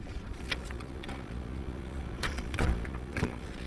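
Small clicks and rustles of someone moving in and out of a car, then one loud, heavy thump about three quarters of the way through: a car door being shut.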